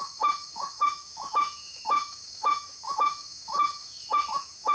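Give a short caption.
White-breasted waterhen (ruak-ruak) calling.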